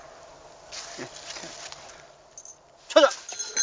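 A Belgian Malinois, held back by its handler, makes a few short excited sounds. Near the end the handler shouts the release command '찾아!' (find!) to send the dog off on a search.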